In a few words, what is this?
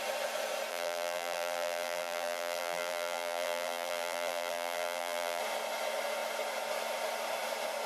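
hair dryer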